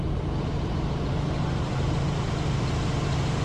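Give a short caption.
Helicopter in flight: a loud, steady drone with a strong low hum under a dense rushing noise.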